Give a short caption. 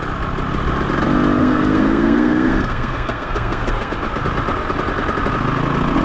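Trail motorcycle's engine revving up and easing off over and over.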